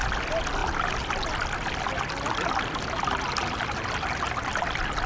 Maribor, Mestni park, water flows from a small canal into a pond
(Son PCM D50 inernal mics)